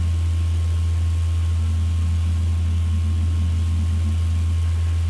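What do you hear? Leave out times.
Steady low electrical hum in the recording, unbroken throughout, with a faint thin high tone above it.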